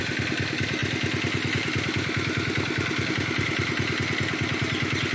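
Engine of the pump draining the pond, running steadily with a fast, even chugging beat.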